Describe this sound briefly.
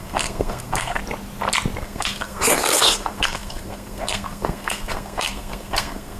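Close-miked mukbang eating sounds: a steady run of crunchy bites and chewing, many short sharp crunches.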